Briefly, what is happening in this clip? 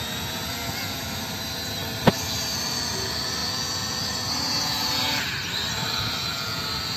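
E88 toy quadcopter drone's propellers whining steadily as it hovers.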